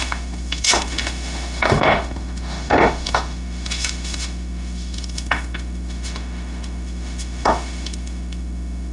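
A few sharp knocks and clicks from handling a roll of painter's tape and a wooden dowel on a hard work surface, the loudest about two seconds in; after the first few seconds only two faint taps.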